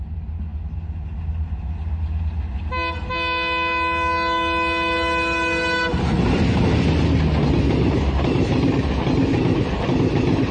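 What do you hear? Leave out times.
Garib Rath Express hauled by a diesel locomotive passing at speed. The locomotive's horn sounds as the train approaches.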